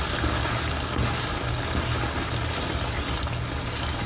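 Coconut cream boiling and bubbling in a pan while a wooden spatula stirs through it, with one light knock about a second in.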